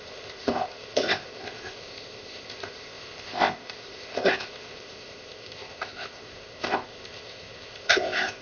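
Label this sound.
stirring spoon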